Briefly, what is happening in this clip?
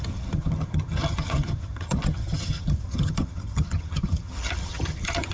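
Scattered clicks, knocks and rattles of plastic dashboard trim and small screws as the under-dash panel of a Fiat Ducato is worked loose by hand to reach the cabin pollen filter, over a steady low hum.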